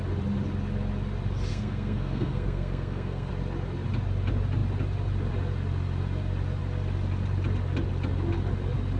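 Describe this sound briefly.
Hydraulic excavator's diesel engine running steadily, heard from inside the operator's cab while the boom and bucket dig, its note shifting a little at times.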